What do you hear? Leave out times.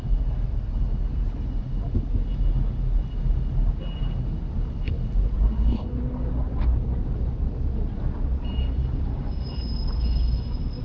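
Outdoor street ambience: a steady low rumble of vehicle traffic, with a few short clicks and faint high steady tones.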